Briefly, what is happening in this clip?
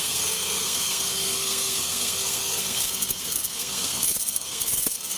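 Band sawmill ripping a thin board off a teak log: a loud, steady blade-and-motor noise.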